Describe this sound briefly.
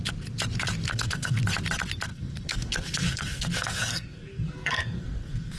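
Cleaver chopping vegetables on a wooden cutting board: runs of quick, sharp knife strikes, with slower single cuts in between.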